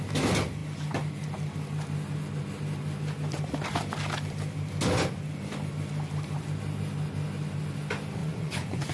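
Printed study booklets being handled and moved, their covers and pages rustling and knocking a few times, loudest about half a second and about five seconds in, over a steady low machine hum.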